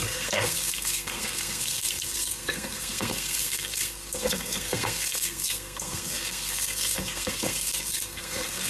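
Hands kneading a wet hamburger mixture of ground meat, egg and breadcrumbs in a stainless steel bowl, with irregular squelching and squishing strokes. A faint steady hum runs underneath.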